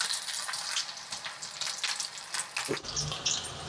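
Pakodi batter frying in hot oil in a steel kadai: a faint, steady sizzle with scattered crackles and a couple of sharper pops near the end. The wet curry leaves in the batter make it crackle as it hits the oil.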